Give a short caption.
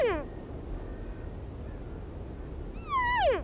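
Cow elk mews.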